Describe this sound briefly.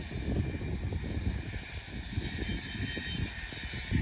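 Stunt scooter wheels rolling over concrete skatepark slabs.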